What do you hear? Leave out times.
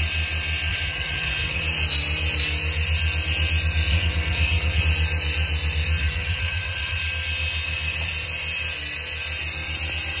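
Small electric motors and coaxial rotors of a toy-sized mini Ingenuity helicopter running in flight: a steady high-pitched whine over a low rotor buzz.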